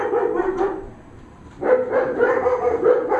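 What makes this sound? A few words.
dog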